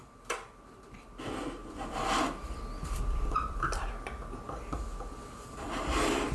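A pointed excavation tool scraping and rasping at a hard fossil dig brick, in uneven strokes that start about a second in. A light click comes just before the scraping.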